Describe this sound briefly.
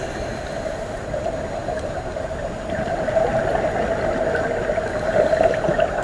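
Muffled underwater sound heard through a diving camera's housing.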